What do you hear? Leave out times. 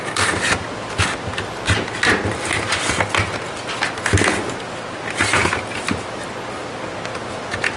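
A plastic laptop display bezel being pried off the lid.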